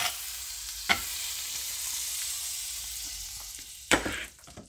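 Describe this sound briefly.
Butter sizzling in a hot cast iron skillet as a spatula spreads it, with a few sharp scrapes and taps of the spatula on the pan.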